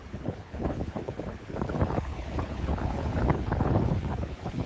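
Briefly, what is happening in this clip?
Rough Baltic Sea surf breaking on a sandy beach, a steady rushing wash of waves.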